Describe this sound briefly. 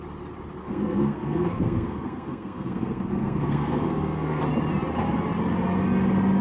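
Heavy diesel engine running under load and revving, its pitch rising and falling.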